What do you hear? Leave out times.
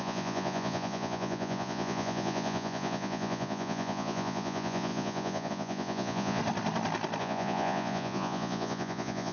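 Bell Huey-type two-bladed helicopter running on the ground at flight rotor speed: a steady rapid rotor chop over the turbine.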